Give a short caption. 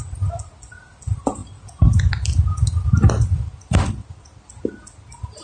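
Irregular clicks and light knocks from the phone being handled and the car's interior trim being touched, over a faint low rumble.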